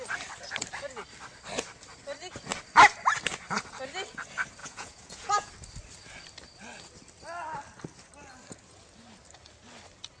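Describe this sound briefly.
A dog barking in sharp bursts.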